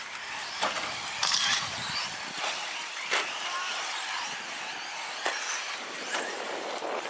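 Radio-controlled 4x4 short course trucks racing on a dirt track: a steady whir of motors and tyres on dirt, broken by about five sharp knocks as the trucks land off jumps and strike the track.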